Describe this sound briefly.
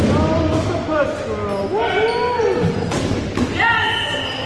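Dodgeballs being thrown, smacking into players and bouncing on a wooden gym floor in quick, irregular hits, with players' shouts and chatter, echoing in the gymnasium.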